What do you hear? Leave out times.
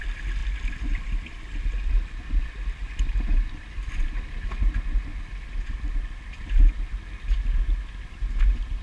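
Shallow stream trickling over rocks, heard under a strong, uneven low rumble of wind and movement on a walking action camera's microphone.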